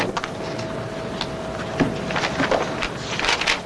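Papers being handled on an office desk: scattered light rustles and taps, about seven of them, over a faint steady hum.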